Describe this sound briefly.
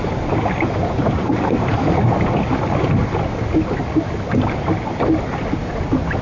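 Lake water lapping and splashing against a small boat's hull, with wind on the microphone.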